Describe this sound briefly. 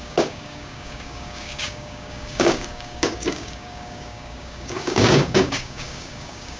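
Scattered knocks and clatter of hard objects being handled and set down.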